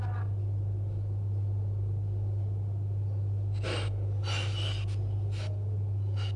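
A steady low hum, with a few short soft hissing or rustling noises from about four seconds in.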